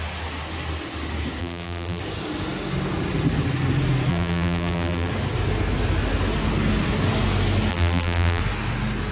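A motor vehicle's engine passing close by, building from about two and a half seconds in and easing off near the end, over a steady hiss of rain and wet street noise.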